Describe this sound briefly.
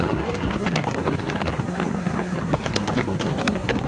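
Speedboat's outboard motor running at speed with a steady drone, under heavy wind buffeting on the microphone and water rushing past the hull.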